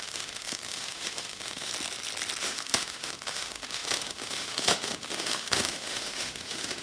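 Clear plastic packaging bag crinkling as it is handled and opened, the small bags of diamond drills and tools inside shifting, with a few sharper crackles about three, five and six seconds in.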